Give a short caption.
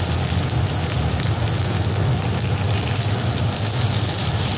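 Pork belly slices frying in oil in a wok: a steady sizzle with fine crackles, over a low steady hum.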